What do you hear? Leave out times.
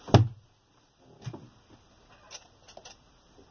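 Hand-work noises on a plastic RC buggy transmission: scattered small clicks, taps and tape rustles as electrical tape is wrapped on the output shaft and the drive cup is tried on.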